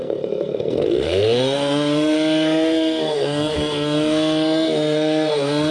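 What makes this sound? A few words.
chainsaw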